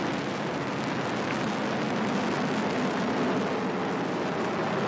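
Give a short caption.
Atlas V rocket's RD-180 main engine and solid rocket boosters burning as the rocket climbs just after liftoff: a steady, noisy rumble that slowly grows louder.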